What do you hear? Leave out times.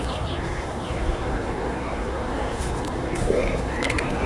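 Birds chirping.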